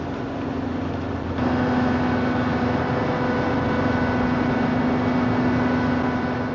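Machinery of a project 207M minesweeper running under way: a steady drone with a low hum. About one and a half seconds in it turns louder and a whine of several steady tones joins it.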